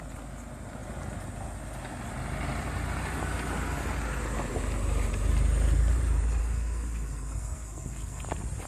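Tata Tiago hatchback driving slowly over a rough gravel dirt track, its engine and tyres on loose stones. The sound grows louder as the car passes close by, loudest about five and a half seconds in, then fades as it drives away.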